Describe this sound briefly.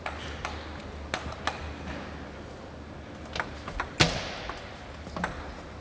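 Celluloid table tennis ball clicking in sharp, separate strokes against the table and the bats.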